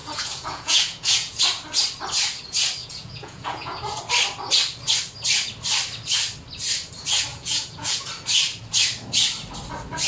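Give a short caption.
Clothes being scrubbed by hand in a washtub.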